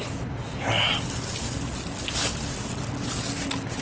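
A person's short breath about a second in, over a low steady hum.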